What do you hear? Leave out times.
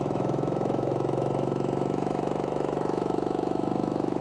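Small engine running on a GEET fuel processor being started.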